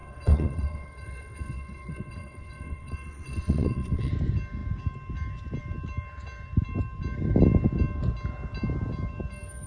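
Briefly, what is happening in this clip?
Gusts of wind buffeting the microphone in irregular low surges, over a steady ringing tone made of several pitches that holds throughout, with a few isolated clicks.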